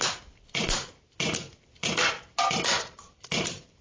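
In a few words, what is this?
BB gun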